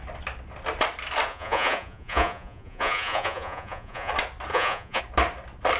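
Nerf Zombie Strike Slingfire blaster's plastic priming action being worked back and forth over and over: a series of raspy plastic slides, with three sharp clicks as the mechanism catches or releases.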